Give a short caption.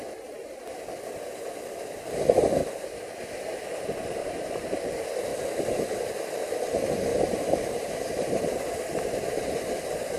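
Steady rush of canyon stream water.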